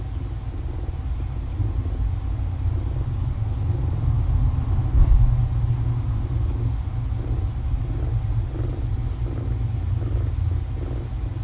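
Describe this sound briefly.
Cat purring steadily while being stroked, a low fluttering rumble that swells and eases with its breathing.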